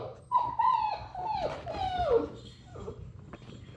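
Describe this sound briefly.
Six-week-old Labrador Retriever puppy whimpering.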